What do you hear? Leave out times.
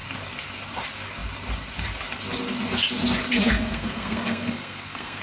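Curry in a wok simmering quietly on the hob with faint bubbling and sizzling, the vegetables left to cook down until the butternut squash turns soft.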